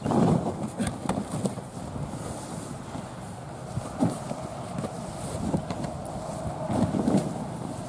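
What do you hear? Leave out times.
Outdoor training ambience: scattered thumps and knocks from players working with tackle bags and exercise balls, with faint distant voices.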